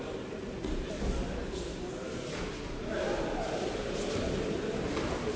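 Indistinct voices echoing in a large sports hall, with a few dull thuds about half a second in.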